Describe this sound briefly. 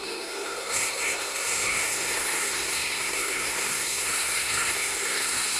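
Angle grinder with an abrasive cut-off disc cutting into an M2 cobalt high-speed steel tool blank, the grinding noise over the motor's whine, which wavers in pitch as the disc is pressed into the steel.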